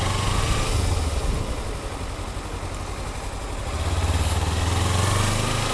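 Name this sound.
motorcycle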